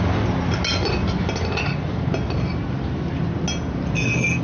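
A metal spoon and fork clinking against a plate and glass: a few separate clinks, the loudest one near the end ringing briefly.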